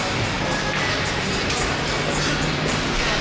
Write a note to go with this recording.
Aleksandra Chciuk, Bartek Talaga